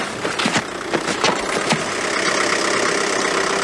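Scuffling and a few scattered knocks from two people wrestling on the ground. About two seconds in, a taxi's car engine starts to be heard idling steadily.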